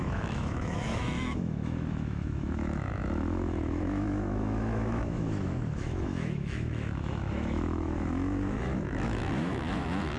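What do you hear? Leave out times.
Dirt bike engine under hard riding, revving up and down again and again as the throttle opens and closes.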